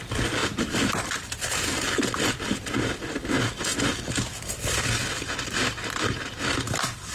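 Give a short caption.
Ice pieces coated in matcha powder being bitten and chewed: a steady run of crunching and crackling as the ice breaks between the teeth.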